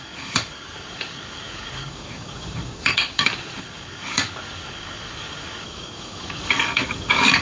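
Light metallic clicks and clinks as an end mill is turned in the clamp of a steel grinding rest and its parts are handled, single clicks and short clusters every second or two.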